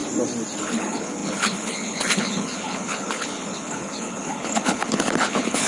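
Steady high-pitched insect chirring, as of crickets, with scattered footsteps and taps on stone steps, including a cluster of sharper taps about four and a half seconds in.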